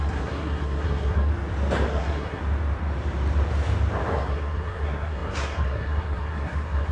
Creaking sounds from the buoyant platform.
United States, February 2022